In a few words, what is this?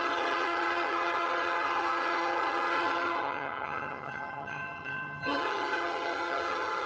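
train horn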